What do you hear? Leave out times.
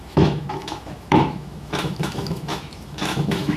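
A long butcher's knife chopping beef chuck into stew-meat cubes on a plastic cutting board.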